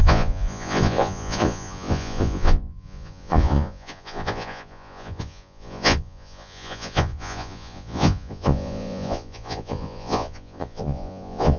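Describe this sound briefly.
A parked Mercedes-AMG GT C being handled.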